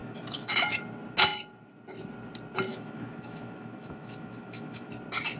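Metal spoons clinking and scraping against a ceramic bowl while a shredded radish salad is tossed: a few sharp clicks about a second in and a quick cluster near the end.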